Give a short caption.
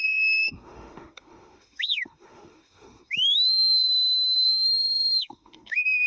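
Herding whistle commands to a working sheepdog.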